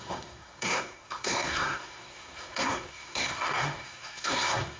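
A spatula scraping and clattering in a metal kadhai as chunks of potato, cauliflower, peas and tomato in masala are stirred. It comes in short, irregular strokes, roughly one or two a second.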